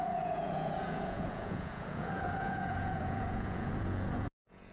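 Road-riding noise from a vehicle in motion, a dense rush of engine and wind, with a steady high tone sounding twice for about a second each. The sound cuts off suddenly near the end.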